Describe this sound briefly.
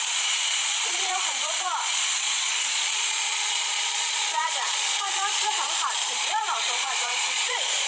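Handheld hair dryer running steadily, a continuous hiss of blown air, with voices talking over it now and then.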